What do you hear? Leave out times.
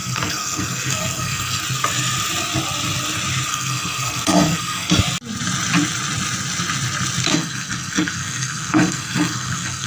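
Maggi noodles and peas sizzling and simmering in a steel pan, stirred with a steel spoon that scrapes and gives scattered sharp clinks against the pan.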